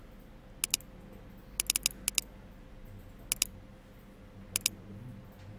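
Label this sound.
computer mouse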